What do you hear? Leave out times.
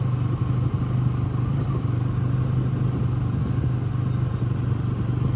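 Motorcycle engine running steadily while riding, its steady low drone unbroken throughout.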